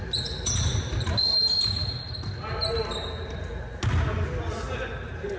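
A basketball bouncing and thudding on a hardwood gym floor, with the loudest bang about three and a half seconds in and ringing on in the big hall. Sneakers squeak in short high chirps on the floor in the first half.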